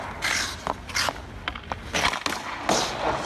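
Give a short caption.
Hockey drill on ice.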